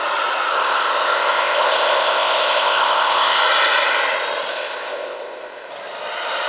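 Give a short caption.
Large turbine-powered scale model K-Max helicopter in flight: a GP70 model gas turbine gives a steady high whine over the buzz of its twin rotors, and the pitch slides up and down as the helicopter moves about.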